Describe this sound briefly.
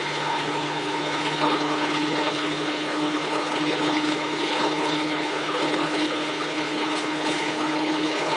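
Benchtop thickness planer starting up and running as a fir board is fed through its cutterhead.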